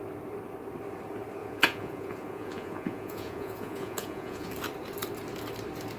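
Hands handling a cardboard product box: one sharp click about one and a half seconds in, then scattered light taps and rustles, over a steady low background hum.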